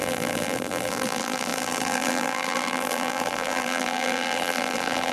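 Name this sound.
car engine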